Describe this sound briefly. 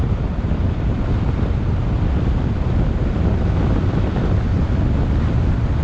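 Wind buffeting the microphone over the steady rumble of a car driving along a road.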